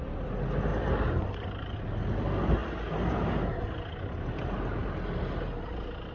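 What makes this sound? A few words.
truck engine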